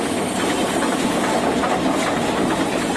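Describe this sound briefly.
Rumely steam traction engine running and driving along, heard close up from its platform: a loud, steady mechanical clatter that does not let up.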